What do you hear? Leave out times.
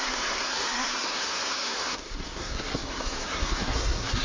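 Wind noise on the action camera's microphone while riding.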